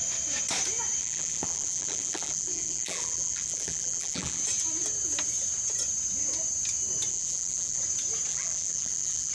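Recurve bows shot in turn: three sharp bowstring snaps as the arrows are loosed, about a half, three and four and a half seconds in. A steady high-pitched drone of insects runs underneath.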